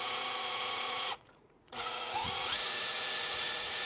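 Makita cordless drill boring into the wrist of a wooden Krag rifle stock: a steady motor whine that cuts off about a second in, then starts again after half a second's pause and climbs in pitch back up to speed.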